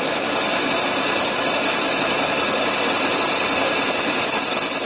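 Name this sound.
drill press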